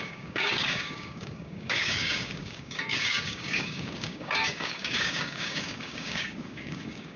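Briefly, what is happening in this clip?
A long-handled tool raking and jabbing burning wood and coals in a rock fire ring.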